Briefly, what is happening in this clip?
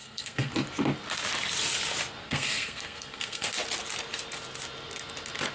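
Plastic postal satchel crinkling as it is handled and turned over on a cutting mat.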